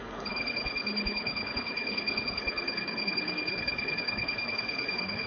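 Laser hair-removal machine beeping as its handpiece fires. A high tone starts just under half a second in and pulses rapidly and evenly, about six beeps a second.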